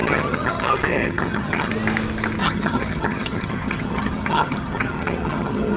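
Voices shouting and calling out across a baseball field, with scattered sharp clicks and a steady low hum underneath.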